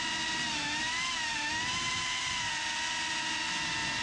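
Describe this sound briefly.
FPV quadcopter's brushless motors and propellers whining steadily in flight, heard from the GoPro on board.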